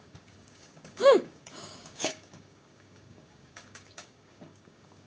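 A single short, high cry from a pet about a second in, rising then falling in pitch, followed by a brief rustle and a click, then only faint small ticks.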